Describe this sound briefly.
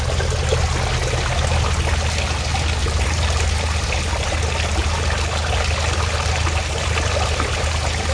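Koi pond water feature running: water trickling and splashing steadily into the pond, with a steady low hum underneath.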